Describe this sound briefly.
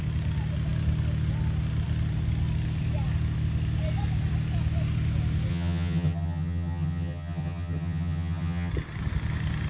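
Small single-cylinder engine of a 7-horsepower custom riding mower running as the mower climbs a dirt trail.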